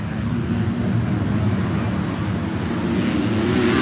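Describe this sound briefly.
A pack of 450-class motocross bikes racing past together: many engines revving at once, their pitch rising and falling as riders shift and get on the throttle.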